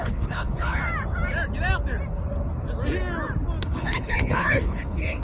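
Many voices of players, coaches and spectators shouting and calling out at once in short rising-and-falling cries, with no clear words. A low steady rumble of wind on the microphone lies under them.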